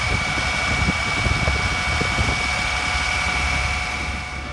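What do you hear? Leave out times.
MAN fire engine's diesel engine running steadily to drive its water pump while hoses are in use.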